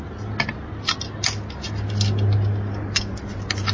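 Light metal clicks and ticks of a bolt being fitted and turned by hand into a roof-rack crossbar's T-track through a kayak-carrier bracket. A low steady hum runs underneath and swells about two seconds in.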